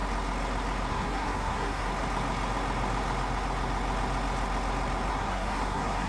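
The Prospector diesel railcar's engine running steadily while the train stands at the platform, a constant hum with no change in pitch.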